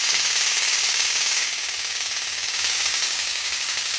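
Taser Bolt 2 running its shock cycle after firing: a loud, steady, rapid electrical crackle.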